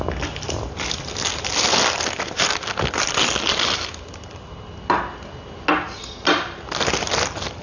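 Thin plastic packaging sleeves crinkling and crackling as they are pulled off teak wooden table legs, with three sharp knocks a little past the middle.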